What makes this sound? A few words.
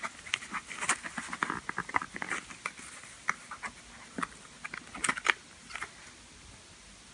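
clicks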